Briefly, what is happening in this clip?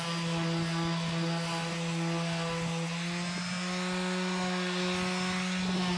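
Electric orbital finishing sander running steadily as it sands a resin-coated wooden cheese board.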